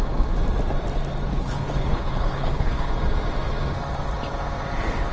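Fuel dispenser pumping petrol into a motorcycle's tank through the nozzle, a steady low hum with a rushing hiss.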